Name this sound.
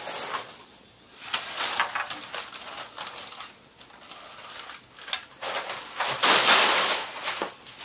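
bamboo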